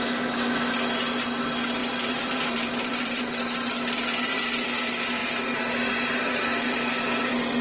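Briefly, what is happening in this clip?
Bandsaw running with a steady hum, unbroken and at an even level.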